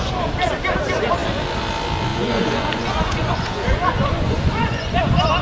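Several voices of rugby players and sideline onlookers calling out at once, overlapping, with no single clear speaker.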